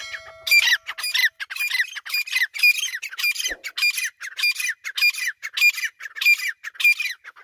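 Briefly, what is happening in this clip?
Grey francolin (teetar) calling.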